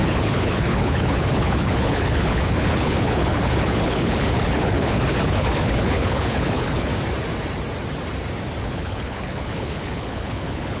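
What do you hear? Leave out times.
Water rushing over a small rocky cascade.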